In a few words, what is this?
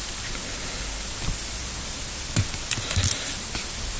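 computer keyboard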